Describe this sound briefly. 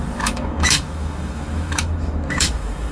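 Glock 18-style pistol lighter being handled: about eight sharp, irregular clicks and knocks of its parts and of it against the display stand.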